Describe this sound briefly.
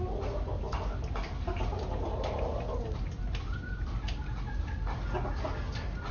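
Clucking animal calls, some drawn out into short held tones, over light scattered clicks and a steady low hum.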